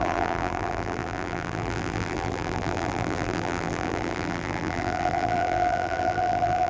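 Toyota Alphard giving off a steady whining tone while in reverse: the reversing noise whose cause is in question. About four and a half seconds in, the tone grows stronger and a second, higher tone joins it.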